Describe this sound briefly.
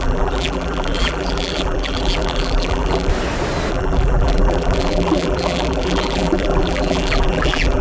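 Red-footed falcon chicks begging at a feeding, giving rapid, high calls. A few faint calls come first.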